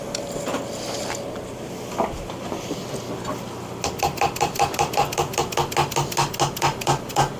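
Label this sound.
metal clicking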